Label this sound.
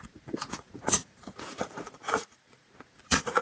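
aluminium can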